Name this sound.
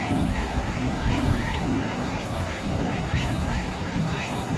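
insect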